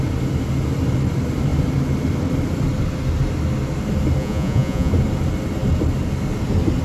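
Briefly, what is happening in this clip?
Steady road and engine rumble of a moving car, heard from inside the cabin.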